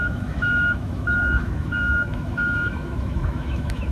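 A vehicle's reversing alarm beeping: five even, single-pitch beeps about two-thirds of a second apart, which stop about three seconds in, over a steady low rumble.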